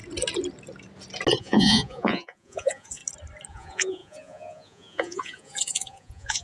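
Wooden ladle stirring and scooping thick kadhi in a clay pot: wet dripping and splashing of the curry, with light knocks and scrapes of the ladle against the pot. The loudest knock comes about one and a half seconds in.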